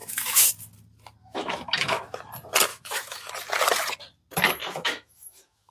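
Irregular clatter and sharp knocks of hard plastic being handled as plugs and a plug box are dealt with. A low steady hum runs underneath for the first four seconds or so and then stops.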